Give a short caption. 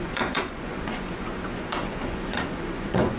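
Wooden jig and dowel being handled and knocked against the cast-iron table of a drill press.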